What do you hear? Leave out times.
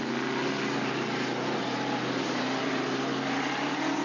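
Engines of several speedway cars racing together, their notes rising and falling over one another as they lap.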